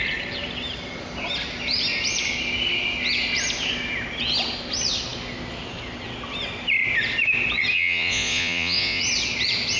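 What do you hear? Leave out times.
Bird calls.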